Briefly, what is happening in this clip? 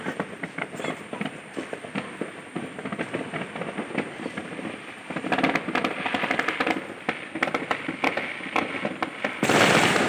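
New Year fireworks going off.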